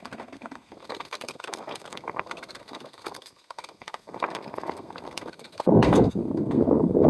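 Hand aviation snips cutting a circle out of 26-gauge corrugated steel roofing: a run of crackling, clicking cuts as the blades bite through the thin sheet metal. Near the end comes a louder, noisier stretch lasting about a second and a half.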